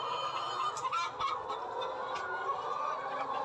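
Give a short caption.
A large flock of Lohmann Brown laying hens clucking together in a continuous, dense chatter.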